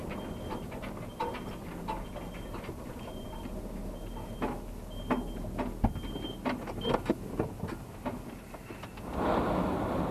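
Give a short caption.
A vehicle's engine idling, heard from inside the cab, with the turn-signal indicator ticking steadily through most of the turn.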